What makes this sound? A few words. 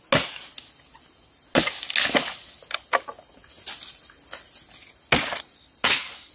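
chopping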